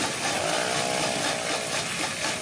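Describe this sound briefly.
1907 Hofherr & Schranz portable steam engine running, with a steady hiss of steam and a quick, even rhythm of exhaust puffs from the working engine.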